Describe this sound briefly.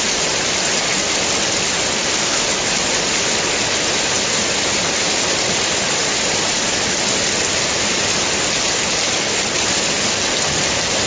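Steady rain falling on garden trees and broad leaves, a dense, even hiss.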